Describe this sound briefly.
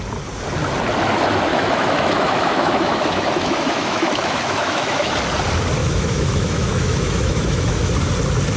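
Mountain stream rushing over boulders: a steady loud hiss of running water.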